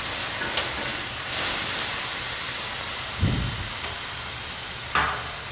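Bacon, onion and dried mushrooms frying with a steady sizzle in a stainless steel frying pan on a gas burner, stirred with a spatula while the cognac added to the pan cooks off. A few soft knocks sound, the sharpest about five seconds in.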